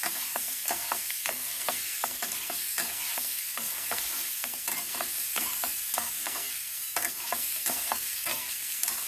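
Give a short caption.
Metal spatula scraping and tapping against a metal kadai as chopped snake gourd is stirred, over a steady sizzle of the vegetables frying in oil.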